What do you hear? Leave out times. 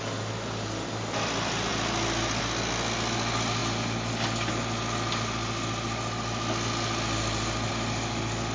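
Tata Hitachi EX70 excavator's diesel engine running steadily under working load.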